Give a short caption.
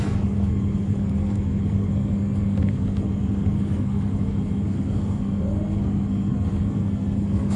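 Steady low machine hum with a rumble underneath, unchanging.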